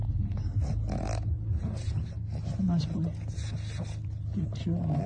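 A pug standing in pool water, with low, bending vocal sounds about three and five seconds in, and water moving around it; a person says "nice".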